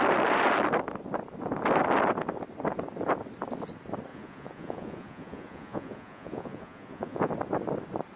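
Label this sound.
wind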